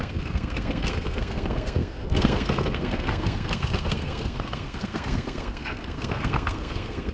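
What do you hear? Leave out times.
Mountain bike ridden downhill on a dirt forest trail: wind buffeting the bike-mounted camera's microphone, with tyre roll and rattle from the bike over the rough ground.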